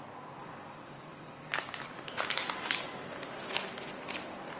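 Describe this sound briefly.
Hands kneading and squeezing sticky glutinous rice-flour dough in a glass bowl.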